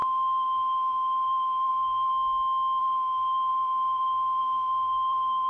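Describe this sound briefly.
Emergency Alert System attention tone: a single steady tone of about 1 kHz, the weather-radio style alert tone.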